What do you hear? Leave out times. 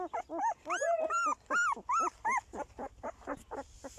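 A litter of young shepherd puppies whimpering and squealing: many short, high cries that rise and fall, overlapping almost without a break.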